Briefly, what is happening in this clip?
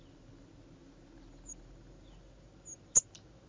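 Black redstarts at the nest: many short, sharp, high chirps repeated irregularly.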